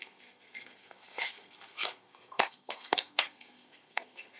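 Hardcover notebooks and a ballpoint pen being handled on a desk: covers sliding and rustling against each other, with a few sharp clicks and taps a little past halfway.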